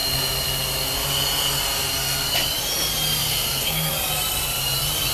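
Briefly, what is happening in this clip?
Hexacopter's electric motors and propellers whirring steadily in flight.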